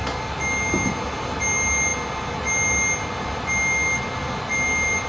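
Companion animal therapy laser beeping steadily, one long beep about every second, the tone that signals the laser is emitting light.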